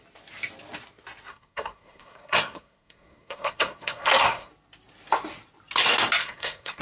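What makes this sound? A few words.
power drill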